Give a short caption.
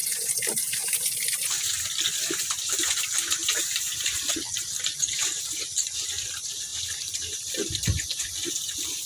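A group of piglets feeding at a concrete trough: a dense run of small wet smacking and chomping sounds.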